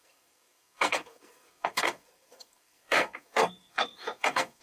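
About seven sharp knocks and clicks of hard objects being handled and set down on a hard surface: two spaced out, then five coming faster, one of them leaving a short metallic ring.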